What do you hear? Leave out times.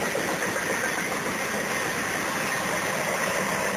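Steady rolling noise of a freight train's covered hopper cars passing close by, their steel wheels running on the rails.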